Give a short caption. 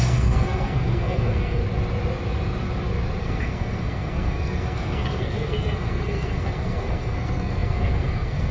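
Buses idling and moving with a steady engine rumble, broken by a few short horn toots.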